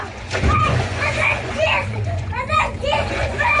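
Children's voices chattering, with a splash of water in a small inflatable pool about half a second in.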